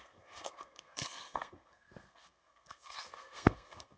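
Scattered faint clicks and rustles, with one sharp knock near the end that is by far the loudest sound.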